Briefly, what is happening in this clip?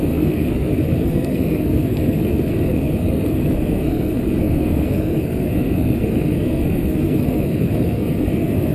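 Cabin noise inside a Boeing 747-400 taxiing, its General Electric CF6-80C2 engines at low taxi thrust.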